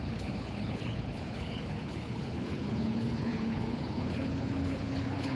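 Road traffic running steadily along a city street, with a steady engine hum coming in about three seconds in.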